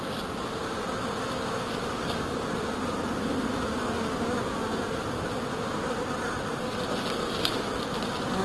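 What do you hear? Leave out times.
Honeybees buzzing as they fly around and land at the hive entrances: a steady, wavering hum of many bees, with a few short ticks here and there.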